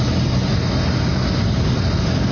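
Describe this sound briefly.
1938 Graham Sharknose six-cylinder engine pulling steadily at highway cruising speed, heard from inside the car. A low steady engine hum sits under loud, even wind and tyre noise.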